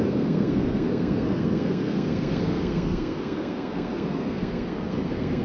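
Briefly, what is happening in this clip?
Ocean surf rushing and churning around a GoPro held in the waves.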